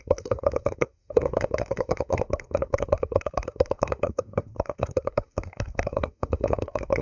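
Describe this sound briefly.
ASMR mouth sounds made into the microphone through cupped hands.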